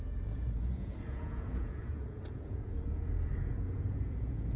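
Car driving, a steady low rumble of engine and road noise.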